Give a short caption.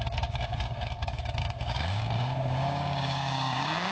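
2006 Corvette C6 Z06's 7.0-litre LS7 V8, with an aftermarket cam, ported heads, headers and ZR1 mufflers, heard from inside the cabin as the car accelerates.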